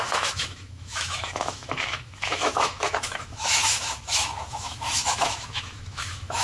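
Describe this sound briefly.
Paper instruction booklet being handled and its pages turned, giving irregular rustles of paper with a few short quieter gaps.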